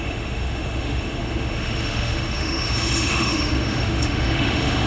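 A freight train's double-stacked container well cars rolling past in a steady rumble, heard from inside a car. A faint high whine comes in about two seconds in.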